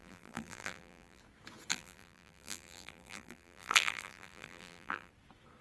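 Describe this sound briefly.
Handling noises from working the vacuum fuel tap and its hose on a scooter's plastic fuel tank.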